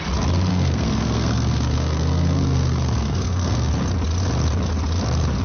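Monster truck's supercharged 565-cubic-inch methanol-burning engine running with a deep, steady drone. It gets louder about half a second in, and its pitch rises and falls once around the middle as it is revved.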